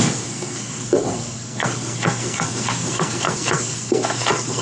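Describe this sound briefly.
Chef's knife chopping a red bell pepper on a plastic cutting board.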